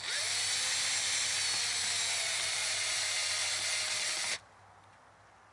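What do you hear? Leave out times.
Black & Decker cordless drill driving a screw into a Minn Kota trolling motor's head housing in three runs.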